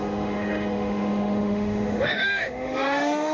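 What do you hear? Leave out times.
Car engines running side by side at a steady pitch during a highway roll race.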